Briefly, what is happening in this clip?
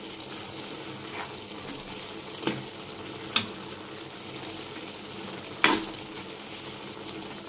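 Chopped apple for Himachali apple meetha sizzling and simmering in its liquid in a kadai, while a steel ladle stirs it. The ladle knocks against the pan about a dozen times, irregularly.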